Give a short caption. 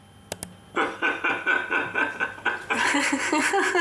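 Human laughter.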